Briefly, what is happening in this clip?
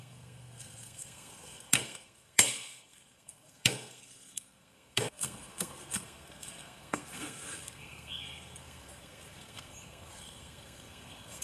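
Garlic cloves being smashed with a knife on a wooden cutting board.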